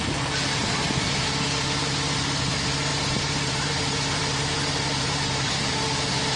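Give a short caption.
Mobile milking parlor's washing system running a wash cycle: its pump runs with a steady hum while detergent solution is circulated through the pipeline several times.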